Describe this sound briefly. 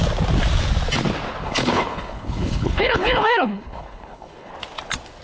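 Footsteps swishing through dry grass.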